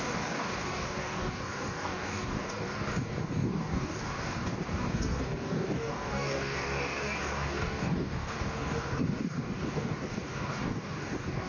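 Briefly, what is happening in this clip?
Small motorcycle engine running steadily, with a few short sharp clicks.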